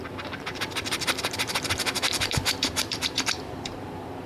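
Abyssinian kitten licking its fur while grooming: a quick run of rasping clicks that grows louder and stops abruptly about three and a half seconds in.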